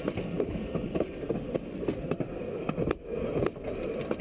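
Light-rail tram rolling past at very close range: a steady low rumble of steel wheels on the rails, broken by repeated sharp clicks and knocks.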